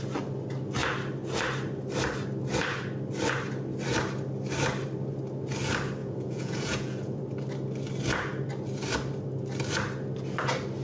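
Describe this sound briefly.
Chef's knife chopping an onion on a plastic cutting board.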